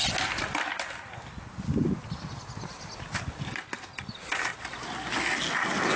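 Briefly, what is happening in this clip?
Skateboard rolling over tarmac, with many sharp clacks and knocks of the board hitting the ground.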